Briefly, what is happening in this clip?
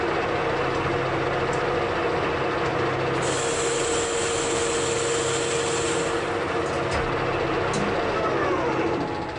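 Manual metal lathe running at about 630 RPM with a steady gear whine and a pulsing low hum, while a tool turns down the outside diameter of a metal disc by hand feed.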